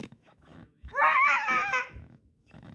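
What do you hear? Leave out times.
Knocks and rustling from handling and jostling early on.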